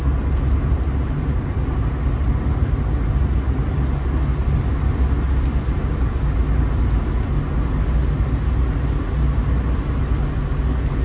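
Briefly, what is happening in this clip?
Mercedes-Benz car cruising on a motorway, heard from inside the cabin: a steady low rumble of road, tyre and engine noise.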